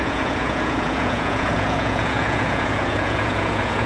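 Volvo New FH 540 truck's 13-litre inline-six diesel engine idling steadily.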